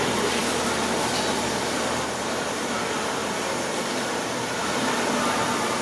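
Sliced okra deep-frying in a large iron kadai of hot oil: a steady sizzling hiss of bubbling oil, with a steady low rumble underneath.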